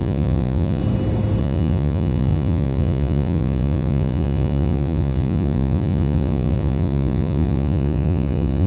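Cabin noise of an Embraer E175 airliner in flight: a steady rumble from its wing-mounted General Electric CF34 turbofans and the airflow, with a steady whine on top.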